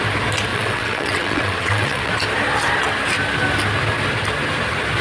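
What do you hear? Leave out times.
Close-up eating sounds: scattered wet clicks of chewing and of fingers mixing rice with pork fry on a banana leaf, over a steady low hum.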